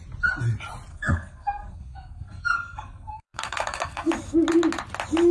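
A few faint squeaks and soft thumps. Then, about three seconds in, a great horned owl gives several short, low hoots over a dense run of sharp clicks.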